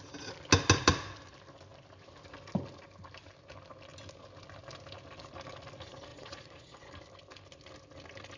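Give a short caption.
A wooden spoon stirring a pot of simmering pepper-and-onion soup base.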